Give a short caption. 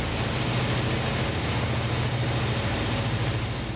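Junkers Ju 52 trimotor's radial engines droning steadily in cruise flight, heard from inside the corrugated-metal cabin, a low even hum mixed with rushing air noise.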